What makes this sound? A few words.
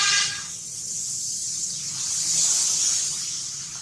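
vehicle horn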